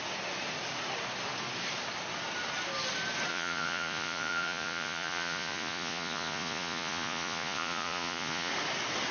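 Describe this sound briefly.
Steady road traffic: trucks and other vehicles driving past, a continuous mix of engine hum and tyre noise.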